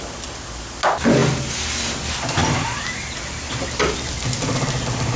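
Knocks and clanks of parts and tools being handled at a car's front wheel on an alignment rack: two sharp knocks, about half a second in and about three and a half seconds in, with a low steady hum underneath that grows a little stronger in the later part.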